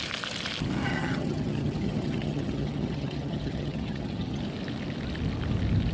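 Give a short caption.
Masala-coated fish pieces sizzling and crackling in hot oil in an iron kadai.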